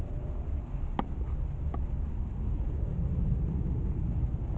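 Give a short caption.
Steady low outdoor rumble.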